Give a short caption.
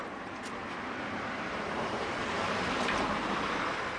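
A car passing by.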